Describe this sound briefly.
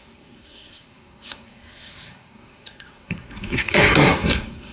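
Star border paper punch pressed down through a strip of gold mirror card.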